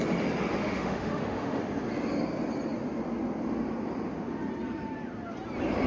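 B&M inverted roller coaster train running along its steel track, a steady rumbling roar that fades off and then swells again near the end.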